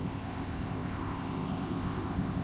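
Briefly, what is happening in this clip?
Engine of a farm machine running steadily with a low rumble.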